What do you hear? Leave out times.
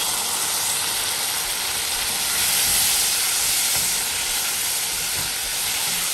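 Chopped tomatoes, onions and garlic frying in hot oil in a kadai: a steady hissing sizzle.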